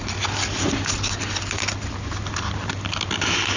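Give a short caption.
Folded origami paper units rustling and crinkling quietly as they are handled and slotted together, with scattered small clicks and short crinkles.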